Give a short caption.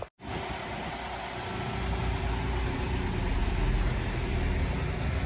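Semi-truck diesel engine idling.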